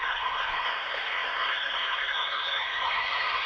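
Soundtraxx Tsunami 1 sound decoder in an HO-scale Athearn Genesis SD70 playing its diesel locomotive engine sound through the model's small onboard speaker, the engine note rising in pitch from about halfway through as throttle is applied and the model starts to move.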